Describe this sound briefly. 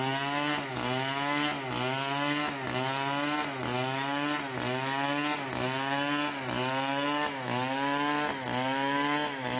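STIHL chainsaw ripping lengthwise along an old palm trunk.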